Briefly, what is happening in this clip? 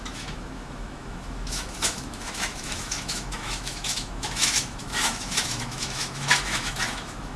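Kitchen utensils and dishes clinking and scraping in short irregular clusters as hot oven-baked pizza sandwiches are lifted off the tray and served, with quieter gaps between.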